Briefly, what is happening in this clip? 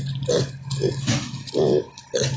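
Kunekune piglets grunting, short low grunts over and over, mixed with crunching and clicking of gravel as they walk and root.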